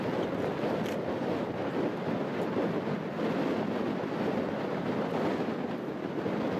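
Wind buffeting the microphone: a loud rushing noise that swells and dips.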